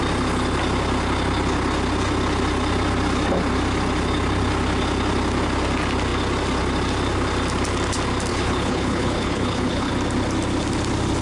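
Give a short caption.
Engine of a heavy wheeled machine with large lugged tyres running steadily at a low, even speed, with no clear crunch standing out.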